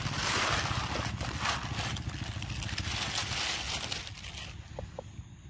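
Macaque biting and tearing at a ripe mango: scraping, rustling noise with a few sharp clicks, loudest in the first couple of seconds and dying down after about four and a half seconds, over a low steady rumble.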